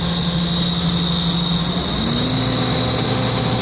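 Ingersoll Rand VHP 400WIR portable diesel air compressor running steadily, with a steady high whine over the engine hum. About halfway through, the engine note steps up in pitch.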